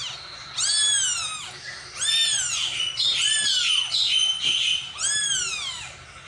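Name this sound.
kitten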